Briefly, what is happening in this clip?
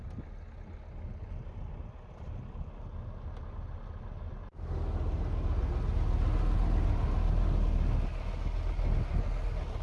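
Heavy diesel earthmoving machinery running, a low steady engine drone.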